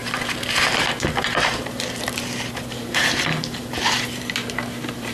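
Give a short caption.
Front wheel of a Colnago V3Rs road bike being fitted into its fork: scattered sharp clicks and light metallic clinks of parts being handled.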